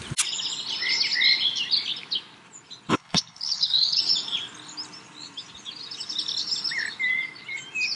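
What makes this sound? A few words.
songbird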